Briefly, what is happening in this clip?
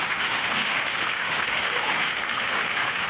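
Audience of many people clapping steadily.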